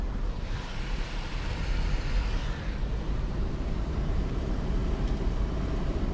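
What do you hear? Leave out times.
Car driving on an open road.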